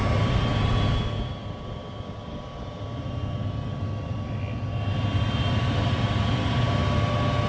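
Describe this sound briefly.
Goodman propane furnace starting up and running, a steady fan hum with a thin whine.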